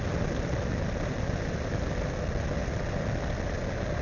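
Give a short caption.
Engine and pusher propeller of a weight-shift ultralight trike running steadily in flight, heard from close behind the propeller on the tail boom.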